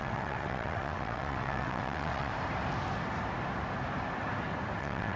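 Steady roar of freeway traffic, an even wash of tyre and engine noise with no single vehicle standing out.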